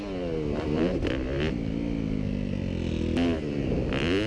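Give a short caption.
Yamaha 250F four-stroke single-cylinder dirt bike engine ridden hard, its revs climbing and falling again and again with throttle and gear changes.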